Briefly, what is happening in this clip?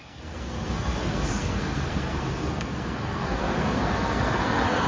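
A bird gives a few short, hooked calls in quick succession.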